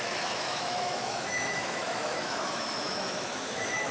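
1/12-scale electric RC pan cars with 17.5-turn brushless motors running laps on a carpet track: a steady whine of motors and gears over tyre noise, with faint high tones drifting up and down as the cars speed up and slow.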